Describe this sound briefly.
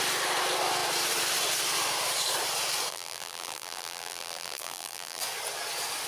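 Steady outdoor forest ambience, an even hiss, with a handful of sharp clicks scattered through it.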